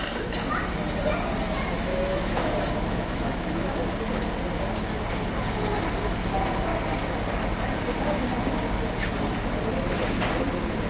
This recording is one of a series of recording, mapping the changing soundscape around St Denis (Recorded with the on-board microphones of a Tascam DR-40).
Saint-Denis, France, 25 May 2019, 10:15